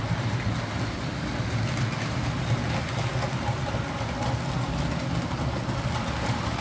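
OO gauge model trains running on layout track: a steady low motor hum with the rattle of wagon and coach wheels on the rails.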